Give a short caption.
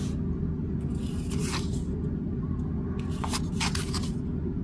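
Cardboard baseball trading cards being handled.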